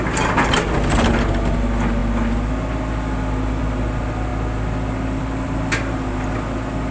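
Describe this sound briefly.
Hitachi long-arm excavator's diesel engine and hydraulics running steadily under working load, heard from the cab, the pitch dipping and rising slightly at times as the boom and bucket move. Scattered short knocks and scrapes from the bucket working soil come through over it.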